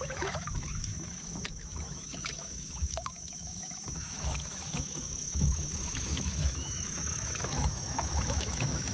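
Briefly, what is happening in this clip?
Kayak paddle strokes dipping and splashing in the water.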